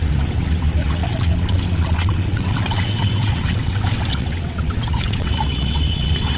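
Water sloshing and trickling as a bamboo-framed push net is shoved through shallow canal water by people wading, with scattered small splashes over a steady low rumble.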